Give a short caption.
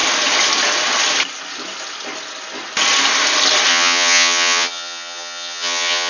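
Kitchen faucet running a stream of water over a CPU tower cooler's heatsink fins into a stainless steel sink. The hiss is steady.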